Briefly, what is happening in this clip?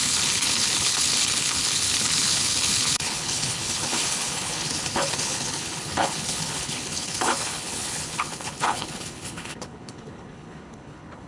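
Banana-leaf parcels of spiced banana heart sizzling on a hot flat pan.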